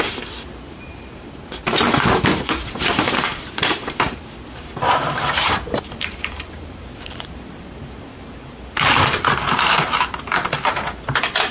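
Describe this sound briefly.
Unboxing handling noise: paper instruction leaflets rustling and a clear plastic clamshell tray clicking and crinkling as it is opened.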